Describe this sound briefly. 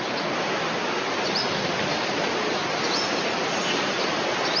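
Steady outdoor background noise.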